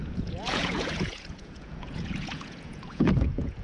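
Gear being handled in a kayak: a rustling scrape about a second in, then a loud thump against the hull near the end, over steady wind on the microphone.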